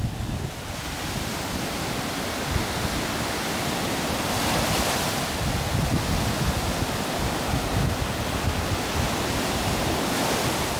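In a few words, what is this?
ocean waves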